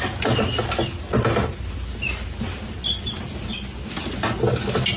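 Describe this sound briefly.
Mice scrabbling on a glass-tank mouse trap, with irregular knocks and clatters of the trap's wooden tipping flap and of mice dropping into the tank.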